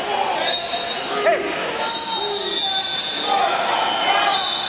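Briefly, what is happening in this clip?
Busy wrestling-tournament hall.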